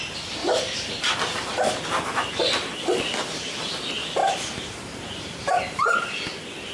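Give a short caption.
Newborn puppies squeaking and whimpering while they nurse.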